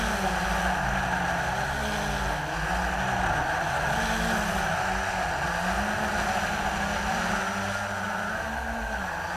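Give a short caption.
Blade 350 QX3 quadcopter's electric motors and propellers buzzing steadily in flight, heard up close from the camera it carries.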